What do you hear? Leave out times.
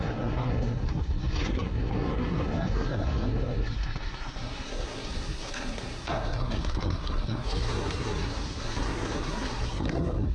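Mountain bike descending a dirt trail at speed: wind buffeting the camera microphone over the rumble of knobby tyres on dirt, with frequent sharp knocks and rattles from the bike over bumps.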